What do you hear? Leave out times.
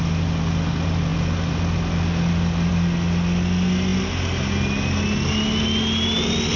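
Turbocharged diesel engine of a pro stock pulling tractor running hard and loud under load.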